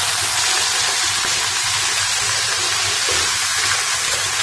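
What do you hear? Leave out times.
Sliced bottle gourd hitting hot oil in a stainless steel frying pan: a loud sizzle that starts suddenly and slowly eases while a spatula stirs the pieces.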